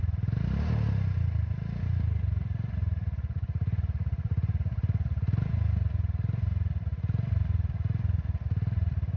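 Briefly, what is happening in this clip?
Hero Splendor motorcycle's single-cylinder exhaust heard close at the silencer tip, the engine running steadily with a few brief louder swells.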